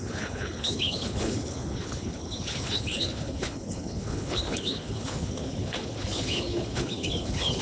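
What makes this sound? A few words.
bird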